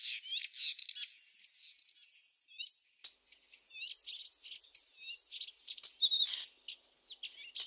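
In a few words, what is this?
insect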